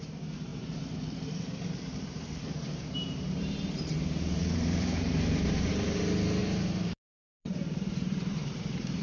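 Motorcycle engines running past on the road, a steady low hum that grows louder to its peak about two-thirds of the way through. The sound cuts out completely for about half a second, then the engine hum resumes more softly.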